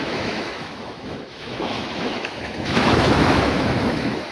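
Wind rushing over the microphone with surf on the beach behind it, growing louder about three seconds in.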